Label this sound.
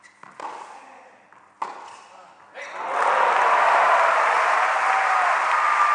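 tennis rally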